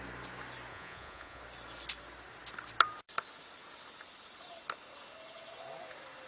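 Domestic pigeons cooing softly in a loft, with a few sharp clicks in the first half.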